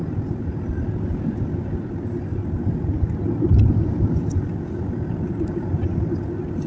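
Steady low rumble of a moving car's engine and tyres on the road, heard inside the cabin, with a brief louder thump about three and a half seconds in.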